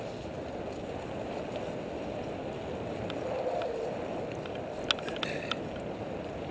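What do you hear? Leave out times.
Mountain bike rolling along a dirt trail: a steady rushing of tyres on dirt and leaf litter, mixed with wind on the microphone.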